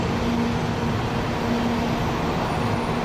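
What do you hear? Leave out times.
A 700 series 'Rail Star' Shinkansen train rolling into the platform, its rumble and rushing air growing steadily louder as it draws alongside.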